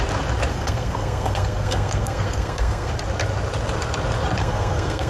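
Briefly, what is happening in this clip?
Hornby OO gauge model train running past on a layout: the wheels click over the rail joints many times, irregularly, over a steady low hum.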